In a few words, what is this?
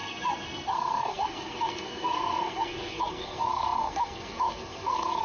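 animal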